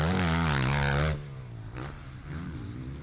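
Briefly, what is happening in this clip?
Motocross dirt bikes revving hard through the turns and down the straights, engine pitch rising and falling with each gear change and throttle blip.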